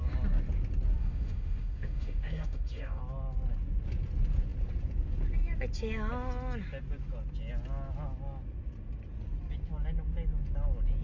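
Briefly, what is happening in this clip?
Vehicle driving slowly over a rough dirt road, heard from inside the cabin: a steady low rumble of engine and tyres, with voices over it.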